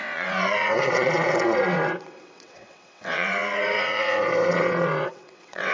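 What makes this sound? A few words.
red deer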